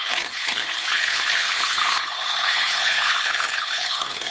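Electric hand mixer running, its twin beaters churning runny chocolate brownie batter in a glass bowl: a steady wet whirring.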